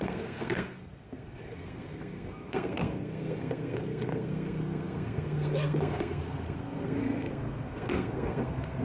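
Hard plastic toy packaging handled close to the microphone: about half a dozen sharp clicks and knocks spread out, over a steady low hum.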